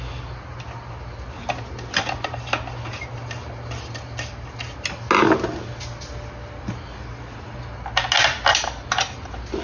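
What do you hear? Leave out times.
Irregular small clicks and taps as screws and a screwdriver are worked into the plastic housing of a portable bandsaw, starting the cover screws by hand.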